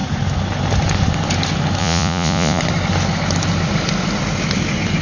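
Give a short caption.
An off-road SUV's engine running steadily at low revs as it drives slowly, with scattered sharp clicks and cracks over the hum.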